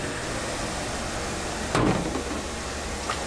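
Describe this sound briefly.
Steady machine and workshop noise in a rice-cake mill, broken by a few sharp metal knocks and clanks.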